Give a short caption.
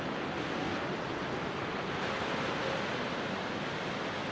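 Ocean surf.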